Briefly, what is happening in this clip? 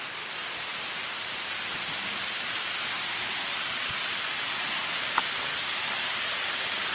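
Waterfall spilling over wide, stepped flat rock ledges into a pool: a steady rushing hiss.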